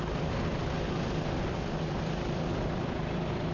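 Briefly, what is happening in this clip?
Race car engine running hard without a break, a steady loud drone whose pitch rises and falls a little, over and over, under tyre and road noise.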